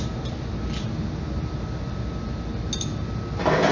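Car fender being handled and pressed against the body: a few faint clicks, then a short scraping rustle near the end. A steady hum runs underneath.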